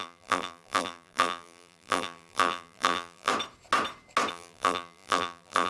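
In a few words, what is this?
hammer on anvil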